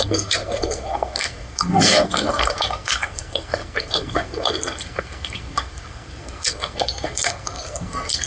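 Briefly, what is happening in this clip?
Close-miked chewing of fufu and vegetable soup eaten by hand.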